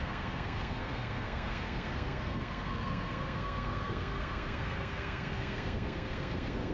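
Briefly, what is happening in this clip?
Yamaha FZ-10 motorcycle's crossplane inline-four engine running while riding, its pitch rising and falling slowly with the throttle, under a steady rush of wind noise.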